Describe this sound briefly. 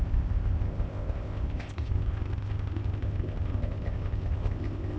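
Diesel engine of a UTB Universal U445 DT 4x4 tractor running loudly as the tractor is driven, heard from inside the cab.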